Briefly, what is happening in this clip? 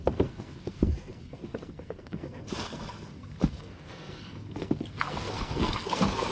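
Scattered knocks and thumps.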